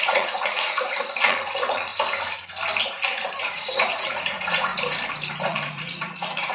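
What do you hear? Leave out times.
Water running steadily from a tap into a steel sink, a continuous splashing rush.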